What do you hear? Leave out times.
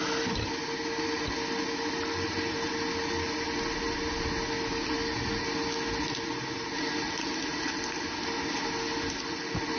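Hot air rework gun blowing steadily, a hiss of air with a constant fan whine, as it heats a cracked phone screen to soften the adhesive beneath. A few small knocks break in.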